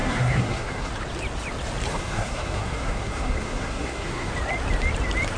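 Outdoor ambience: a steady hiss like rain or running water, with a quick repeated chirp, about four a second, that stops about half a second in and comes back in the second half.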